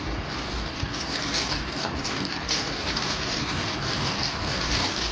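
Plastic packaging crinkling and rustling as hands pull a clear plastic-wrapped item out of a courier mailer bag: a continuous crackle full of small sharp clicks.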